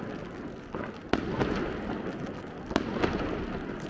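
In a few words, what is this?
fireworks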